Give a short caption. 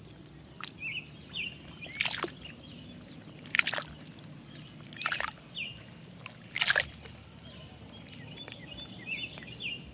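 Nature ambience: small birds chirping over a steady low rush of water, with a few sharp splashes and drips scattered through.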